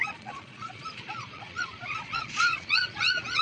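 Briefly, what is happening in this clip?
Several 20-day-old black German shepherd puppies whimpering and squealing.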